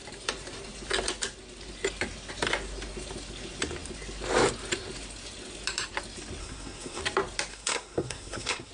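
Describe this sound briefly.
Irregular clicks, clinks and a brief scrape of plastic pump parts and a metal wrench being handled as the water-outlet fitting is fitted onto a Hitachi automatic water pump's housing.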